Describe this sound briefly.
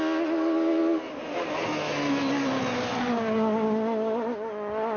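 Peugeot 306 Maxi Kit Car rally car engine at full throttle.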